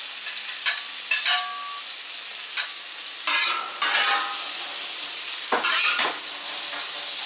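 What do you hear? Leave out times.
Diced russet potatoes sizzling in bacon fat, oil and butter on the hot steel plate of a Camp Chef FTG600 flat-top griddle, a steady frying hiss. Now and then a metal utensil clicks and scrapes on the griddle as the potatoes are pushed about.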